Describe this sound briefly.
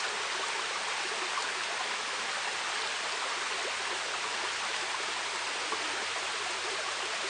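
Steady rush of a forest creek running over rocks.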